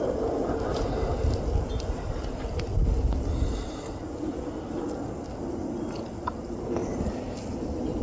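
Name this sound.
ambient rumble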